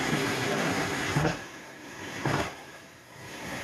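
Passenger coaches of an express train rolling past along the platform. A steady rumble drops away about one and a half seconds in, then single wheel thumps sound over the rail joints.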